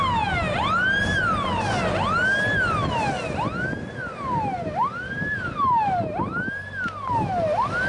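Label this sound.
siren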